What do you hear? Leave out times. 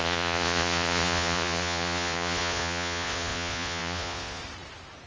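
Rushing river water heard through an underwater camera.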